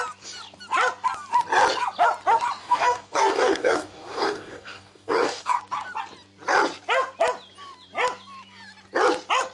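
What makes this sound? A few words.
dog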